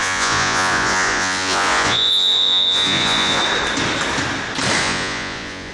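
Volleyball being played in an echoing sports hall: sharp ball hits and thuds on hands and floor. About two seconds in, a referee's whistle blows once, a single steady high note lasting about a second and a half. After it the sounds thin out and grow quieter.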